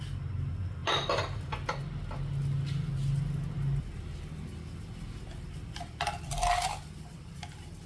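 Metal ladle clinking against a large aluminium cooking pot: a sharp clink about half a second in followed by a few lighter knocks, then another short cluster of clinks about two-thirds of the way through. A low steady hum sits underneath and stops about three and a half seconds in.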